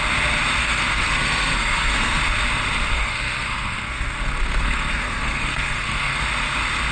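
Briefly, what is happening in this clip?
Dirt bike being ridden, heard from a helmet-mounted camera: the engine's steady drone half buried under wind rush, its pitch rising briefly a couple of times, with a few scattered low thumps.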